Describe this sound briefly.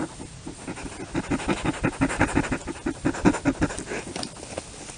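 Indian crested porcupine sniffing right at the trail camera.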